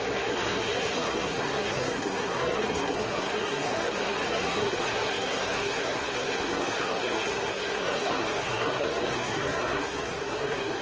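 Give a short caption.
Freight cars of a loaded potash train rolling steadily past, a continuous rumble of steel wheels on rail with thin, high squealing tones over it, as the train brakes to pull up to a stop.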